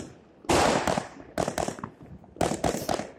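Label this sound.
fireworks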